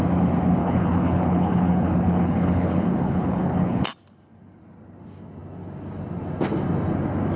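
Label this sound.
air rifle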